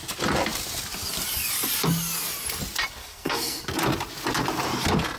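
Rear door and tailgate of a Toyota Land Cruiser FZJ80 being opened up: a series of latch clicks and metal clunks, about one a second.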